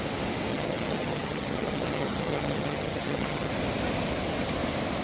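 A rain-swollen river rushing steadily.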